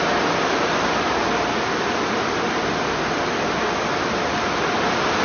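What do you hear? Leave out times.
Tunnel car wash heard from inside the car: water spray pouring over the body while spinning cloth wrap and top brushes scrub it, a steady loud rush of water and cloth.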